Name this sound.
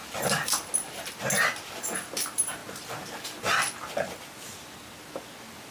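dog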